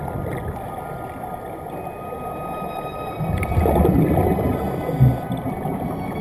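Muffled underwater bubbling and rumbling from the air bubbles streaming out of air-supplied diving helmets, heard with the camera underwater. It swells louder about three seconds in, with a short thud a second or so later.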